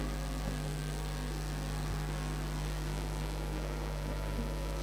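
Steady electrical mains hum, a low drone with a ladder of fainter overtones above it, with a few faint clicks.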